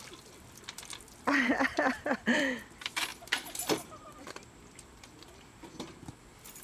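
Ice cubes from a just-emptied bucket of ice water clinking and clattering in scattered sharp clicks, busiest around three seconds in. A person's voice cries out briefly about a second in.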